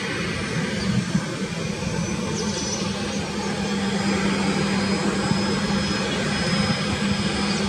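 Boeing 737-800's twin CFM56-7B turbofan jet engines running as the airliner rolls down the runway for takeoff: a steady jet noise with a low hum.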